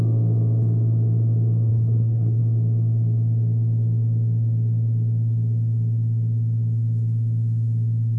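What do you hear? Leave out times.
Tuned moon gong played with soft felt mallets near the centre.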